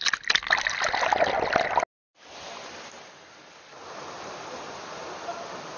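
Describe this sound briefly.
Rushing water of a mountain stream and waterfall.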